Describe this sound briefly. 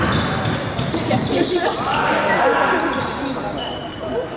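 Basketball game in a large echoing sports hall: a basketball being dribbled, sneakers squeaking in short high-pitched chirps on the wooden court, and players' voices calling out.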